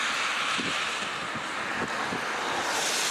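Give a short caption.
The River Severn in flood, fast-flowing floodwater rushing with a steady hiss, with wind buffeting the microphone in irregular low thuds.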